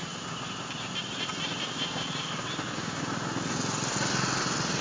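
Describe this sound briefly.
Outdoor tree-canopy ambience.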